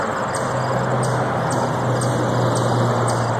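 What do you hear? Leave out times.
Insects chirping in a steady, even, high-pitched rhythm.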